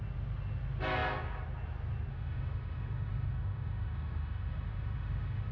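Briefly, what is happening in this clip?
Air horn of a Kansas City Southern SD70ACe diesel locomotive leading a freight train.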